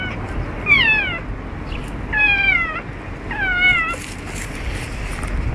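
Domestic cat giving three squeaky meows, each falling in pitch, about a second and a half apart, the first about half a second in.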